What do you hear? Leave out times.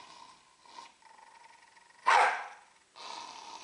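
Small long-haired dog barking.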